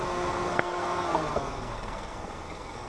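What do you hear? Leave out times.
Longboard wheels rolling on asphalt, with wind on the microphone, as a steady rumble.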